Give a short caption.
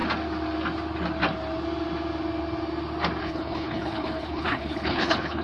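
Isuzu diesel engine of a Link-Belt 160LX excavator running steadily under load as it swings and digs.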